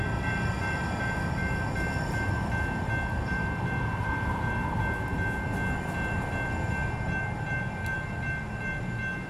Charlotte NC - Wet Morning Light Rail Crossing, Charlotte NC
A wet morning, crossing bells and Lynx Light Rail train.